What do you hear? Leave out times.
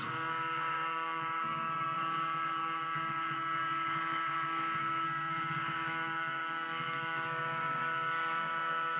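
Belt-driven AMR 500 supercharger blower and its 1 hp three-phase induction motor running on an inverter, giving a loud whine of several steady tones over a low rumble.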